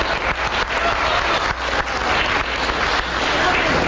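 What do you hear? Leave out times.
Audience applauding, many hands clapping together, with some voices mixed in.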